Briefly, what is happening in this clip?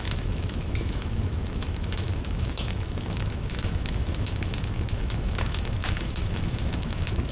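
Wood fire crackling: a steady low rumble with frequent, irregular sharp pops and snaps.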